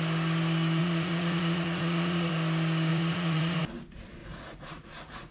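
Random orbital sander with a dust-extraction hose running steadily against the boat's painted wooden cabin molding, a loud hum under a hiss, cutting off suddenly about three and a half seconds in. It is followed by quieter, even rubbing strokes of hand sanding.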